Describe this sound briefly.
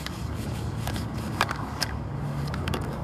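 Screwdriver backing a Phillips-head screw out of a photoelectric gate beam's cover: light scraping and handling with a few sharp clicks.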